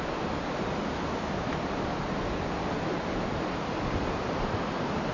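Steady rushing of flowing river water, an even hiss and rumble with no breaks.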